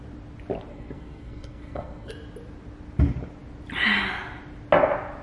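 Small gulps and clicks as water is sipped from a glass, then a thump as the glass is set down on the countertop about three seconds in, followed by two loud breathy exhalations.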